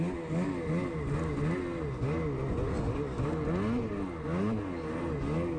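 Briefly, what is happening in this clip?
Two-stroke engine of a Ski-Doo mountain snowmobile under repeated bursts of throttle.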